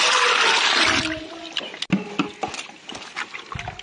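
Water splashing in a steel pot as hands rub and wash loaches in foamy water. A loud rush of splashing fills about the first second, then smaller splashes and clicks follow.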